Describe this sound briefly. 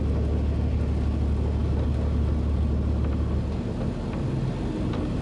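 Diesel railcar running at speed, heard inside the passenger cabin: steady wheel-on-rail rumble and rattle.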